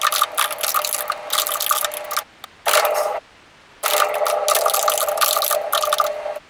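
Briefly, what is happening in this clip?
Fast typing on a computer keyboard in bursts.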